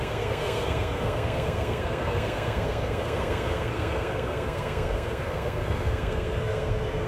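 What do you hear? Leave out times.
New Holland CR9090 combine running under load as it picks up and threshes canola swaths: a steady, dense engine and machine drone.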